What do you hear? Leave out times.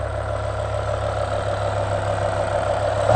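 BMW M6's V10 engine idling with the bonnet open.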